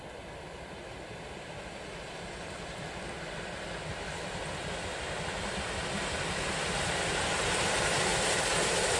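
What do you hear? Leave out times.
Class 38 steam locomotive (a Prussian P 8) hauling a train of coaches, approaching, running past close by and moving away.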